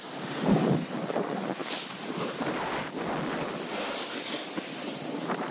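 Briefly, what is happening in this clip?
Wind rushing over an action camera's microphone during a run down a groomed slope, mixed with the hiss and scrape of edges on hard-packed snow.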